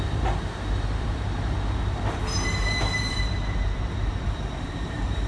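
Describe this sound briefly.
LNER express train running slowly through the station on steel rails.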